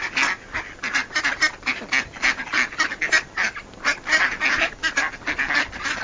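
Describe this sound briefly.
A group of domestic ducklings peeping continuously, many rapid, high calls overlapping.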